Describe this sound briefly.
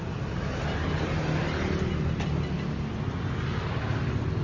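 Steady road traffic: engines of passing vehicles running continuously with a low hum.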